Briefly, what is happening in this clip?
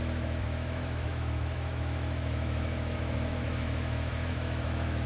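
Triumph Speed Triple 1200RS's three-cylinder engine idling steadily.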